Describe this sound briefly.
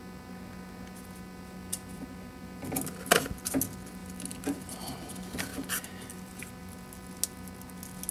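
Wires, connectors and a pair of pliers handled among golf-cart battery terminals: scattered short clicks, clinks and rustles, a few louder clusters, over a steady low hum.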